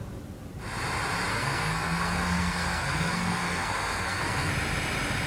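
Handheld gas torch burning with a steady hiss, its flame playing on a brass lure; the hiss comes in abruptly about half a second in.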